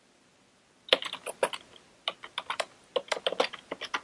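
Typing on a computer keyboard: a quick, irregular run of faint key clicks that starts about a second in.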